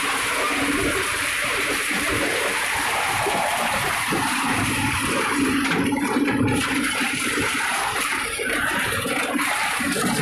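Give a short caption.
Twin-shaft scrap metal shredder at work on steel roofing and profile scrap: a steady, loud hiss of metal being torn and scraped, with no separate bangs.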